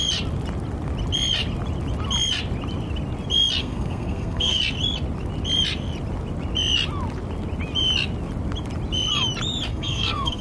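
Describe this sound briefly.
Wadden Sea tidal-flat ambience.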